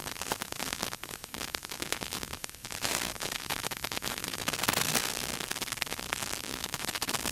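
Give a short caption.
Steady hiss and static from the RC crawler's onboard microphone, carried over its 5.8 GHz analog FPV transmitter, typical of a weak analog radio link.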